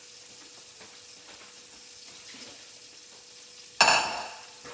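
Chicken sizzling faintly and steadily as it fries without oil in a covered stainless steel pan. About four seconds in, stainless steel cookware clangs sharply once and rings briefly, with a lighter knock just after.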